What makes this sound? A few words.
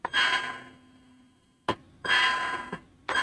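robot motor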